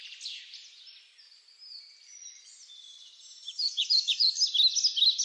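Small birds chirping in short, high notes, sparse and faint at first and more frequent and louder from about halfway through.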